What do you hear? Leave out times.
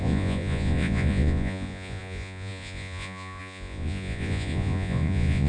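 Scuba regulator breathing heard underwater.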